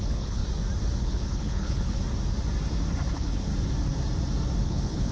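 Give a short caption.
Car engine idling steadily, a low even rumble heard from inside the car's cabin.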